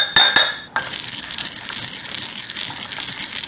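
A measuring cup knocking several times on the rim of a ceramic mortar, the mortar ringing, as toasted sesame seeds are tipped in; then a wooden pestle grinding the seeds against the ceramic, a steady gritty crushing. Near the end a voice gives a short hum that slides up and back down.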